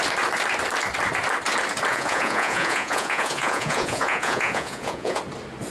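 Theatre audience applauding, a dense run of many hands clapping that thins out and fades near the end.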